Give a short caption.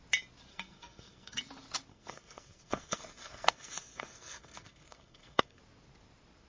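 Paper notes rustling as they are unfolded and handled, with a scatter of sharp clicks and clinks from a glass jar.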